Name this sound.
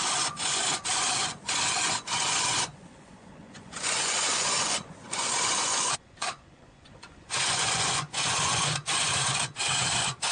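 woodworking tools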